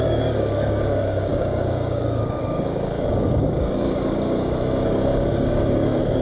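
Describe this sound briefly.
A 125cc motorcycle engine running under the rider.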